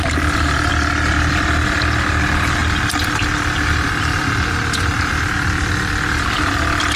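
Battery aerator running in a live-bait bucket, its air pump giving a steady hum and its tube bubbling the water. A few small clicks and splashes come as a hand moves among the live shrimp, the clearest near the end.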